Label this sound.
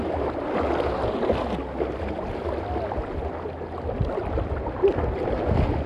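waves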